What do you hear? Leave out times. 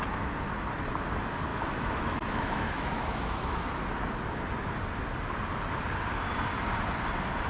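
City street traffic: a continuous rumble of passing cars and vehicles, with a faint steady tone underneath.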